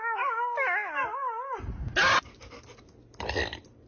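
A golden retriever howling in a wavering, warbling pitch for nearly two seconds. Then come two short, loud noisy bursts, the first just after two seconds and the loudest, the second about a second later.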